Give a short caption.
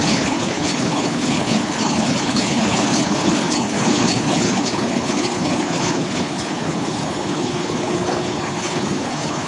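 Steel barge launched down a shipyard slipway: a steady rumbling rush of noise from the hull leaving the ways and the water churning around it, slowly fading as the barge floats free.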